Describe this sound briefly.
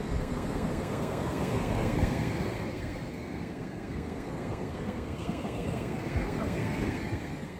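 Ocean surf breaking and washing up onto a sandy beach.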